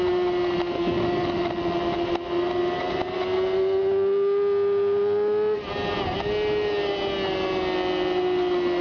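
Supersport race motorcycle's engine heard onboard at high revs, with wind rush. Its pitch climbs, breaks sharply about five and a half seconds in as the bike shifts down from fourth to third gear, then runs on and slowly falls.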